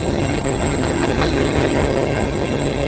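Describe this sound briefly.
Freight train cars, tank cars and covered hoppers, rolling steadily past close by, their wheels clattering over the rails, with thin high squealing tones coming and going.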